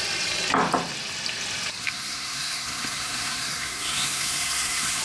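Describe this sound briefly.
Small pieces of battered chicken deep-frying in a tiny pot of hot oil: a dense sizzle and crackle full of sharp pops.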